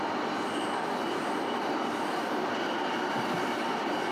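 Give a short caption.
Inside a JR East E233-series EMU motor car, the train running along the line with steady wheel-on-rail rolling noise.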